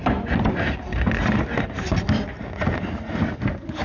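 Irregular light clicks, taps and scrapes of plastic parts being handled, as hands work at the loosened plastic instrument panel of a Voltz EV1 electric scooter.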